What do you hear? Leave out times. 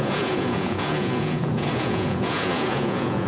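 Drag-race motorcycle engines running and revving, several overlapping at once, their pitch wavering up and down.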